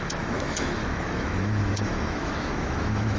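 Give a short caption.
Steady background noise like passing traffic, with about six sharp clicks scattered through it.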